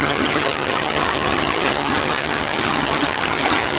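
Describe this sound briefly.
Low wind rumble on the microphone, dying away.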